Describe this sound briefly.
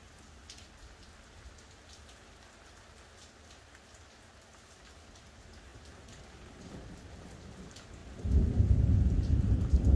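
Thunderstorm.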